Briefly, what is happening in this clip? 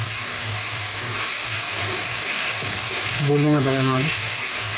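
Spice paste sizzling and frying in a kadai, with a metal spatula scraping and knocking against the pan as it is stirred. The stirring scrapes come irregularly over a steady hiss of frying.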